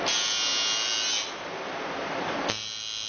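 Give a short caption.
Coil tattoo machine buzzing steadily as it tattoos skin.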